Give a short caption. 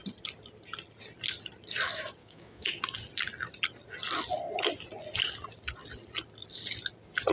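A person chewing mouthfuls of rice and curry, quiet and close, with many short, irregular wet mouth clicks.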